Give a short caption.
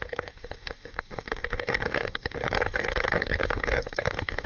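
Downhill mountain bike clattering over a rough dirt trail: a dense, irregular rattle of knocks from the chain, fork and frame over bumps, mixed with tyre noise.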